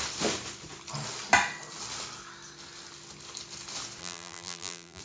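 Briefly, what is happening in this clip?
Plastic packaging rustling and crinkling as a parcel is unwrapped and a clothing item is drawn out of its plastic bag.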